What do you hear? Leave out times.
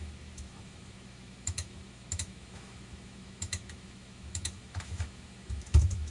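Sparse, irregular keystrokes and clicks on a computer keyboard, a few of them in quick pairs.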